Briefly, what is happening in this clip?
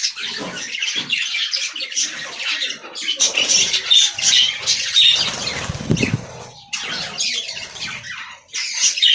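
A flock of budgerigars chattering in quick, high chirps and squawks, with a couple of brief pauses.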